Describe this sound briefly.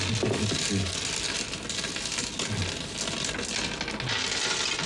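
Clear plastic sheeting crinkling and rustling as it is handled and pushed aside: a dense, irregular crackle of small clicks that swells and fades.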